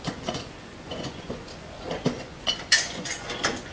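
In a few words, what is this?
tools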